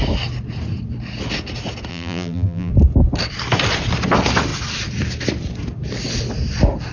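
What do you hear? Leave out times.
Pages of a picture book rustling and rubbing as the book is handled and a page is turned, in short spells, with a few soft knocks.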